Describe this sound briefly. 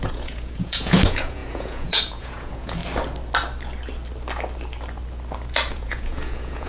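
Close-miked chewing and mouth sounds of a person eating fried liver with onions and mashed potatoes, with irregular sharp clicks, over a steady low hum.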